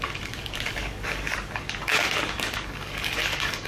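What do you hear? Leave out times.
Hands handling small trinkets and a clear plastic bag on a tabletop: irregular crinkling and rustling with light clicks of small hard objects.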